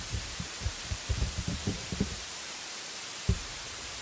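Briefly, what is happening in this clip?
Irregular low rumbling thumps on the microphone over a steady hiss.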